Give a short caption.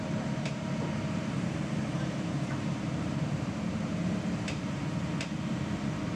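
Kobelco SK200 excavator's diesel engine running steadily, with a few sharp clicks.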